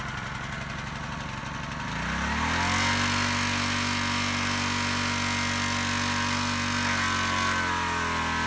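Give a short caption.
Gas-engine pressure washer running, its small engine on a newly fitted carburetor.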